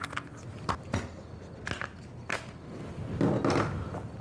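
A string of sharp knocks and clatters, about six, irregularly spaced, as small hard objects are handled and set down while someone rummages through things.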